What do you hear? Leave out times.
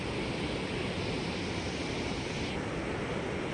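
Steady rush of a swollen, muddy river pouring through rocky rapids: continuous whitewater noise with no break.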